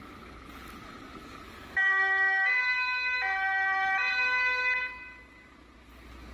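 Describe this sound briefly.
Steady low rumble of a fire engine's engine pulling out.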